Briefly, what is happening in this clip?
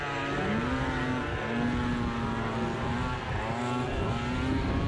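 Several racing scooter and moped engines revving hard, their pitch climbing and falling as they accelerate and back off.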